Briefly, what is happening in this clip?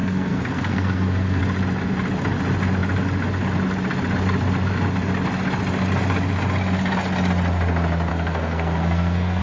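Kubota DC-70 Plus rice combine harvester running steadily while it cuts standing rice: a diesel engine's low, steady hum under busy mechanical noise.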